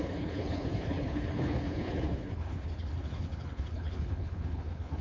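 Amtrak Superliner passenger train standing at a station platform, giving off a steady low hum and rumble while idling. A steadier, higher hum runs alongside it and stops about two and a half seconds in.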